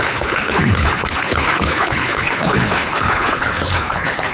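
A crowd applauding, with dense, fast clapping and a few voices calling out among it. It dies away near the end.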